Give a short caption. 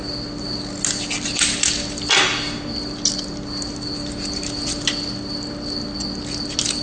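A kitchen knife cutting between the rib bones of a raw chicken carcass, with a few short sharp crunches of bone.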